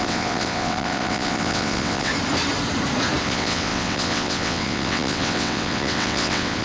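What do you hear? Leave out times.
Freight train hauled by a series 276 electric locomotive, with steel-coil wagons, passing close by: a steady rumble of wheels on rail with a rapid run of clicks over the rail joints.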